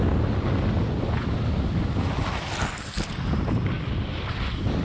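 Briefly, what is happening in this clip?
Wind buffeting the microphone of a camera worn by a skier going downhill, with skis hissing and scraping over packed snow.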